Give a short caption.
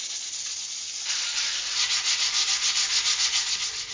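Sandpaper rubbed by hand over the steel blade of a bardiche axe head, in rhythmic back-and-forth strokes.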